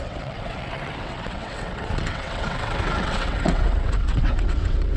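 Vehicle driving on a dirt road: a steady rush of wind and road noise that grows louder. From about four seconds in, a deep rumble from inside a Ford Ranger pickup's cab takes over.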